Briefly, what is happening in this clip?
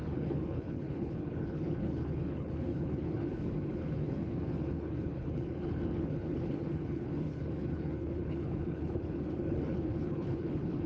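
Steady low drone of a Boeing 737's jet engines and rushing airflow, heard inside the passenger cabin during the climb after take-off.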